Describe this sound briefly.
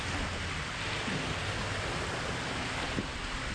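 Wind buffeting the microphone in a low, fluttering rumble, over small waves washing steadily onto the lake shore.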